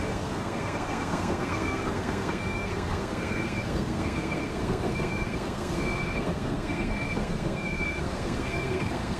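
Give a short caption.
Railcar mover running while it moves an R77E electric locomotive along the track, its warning beeper sounding an even, high repeating beep.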